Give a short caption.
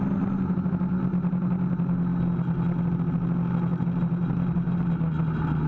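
Kawasaki KVF 650 ATV's V-twin engine running under way.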